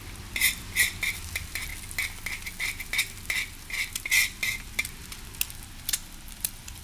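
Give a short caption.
Egg and chopped onion sizzling as they fry in a metal pan, over a steady low rumble. A metal spoon scrapes the pan.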